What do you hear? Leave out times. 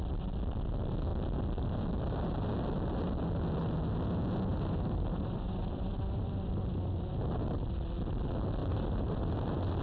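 A drone's electric motors and propellers, heard from the camera on board.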